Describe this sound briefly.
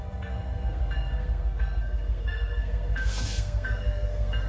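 Norfolk Southern diesel freight locomotives rumbling past close by, with a grade-crossing bell dinging steadily.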